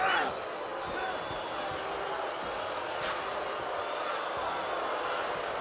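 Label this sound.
crowd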